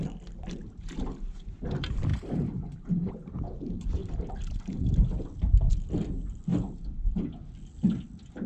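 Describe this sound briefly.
Hooked blue catfish splashing and thrashing at the water's surface beside a boat.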